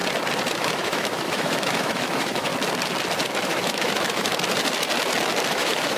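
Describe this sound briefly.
Gyrocopter engine and propeller running steadily at high power, with wind rushing over the microphone.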